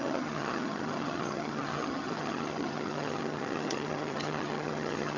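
A bus engine running steadily, with road and traffic noise, while the bus creeps slowly along a bus lane. There are two faint ticks about three and a half seconds in.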